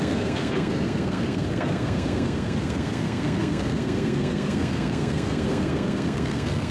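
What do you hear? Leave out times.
Freight cars rolling past at a grade crossing: a steady rumble and clatter of steel wheels on the rails, with a few sharper knocks.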